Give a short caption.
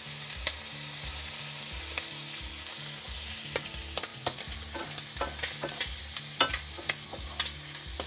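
Large shrimp sizzling in olive oil and butter in a nonstick frying pan, with scattered pops and clicks as a wooden spatula stirs and turns them.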